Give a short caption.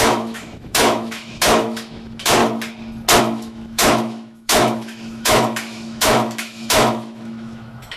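AK-74 rifle firing 5.45×39 mm rounds semi-automatically.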